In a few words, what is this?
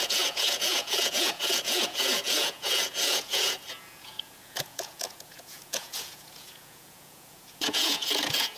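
saw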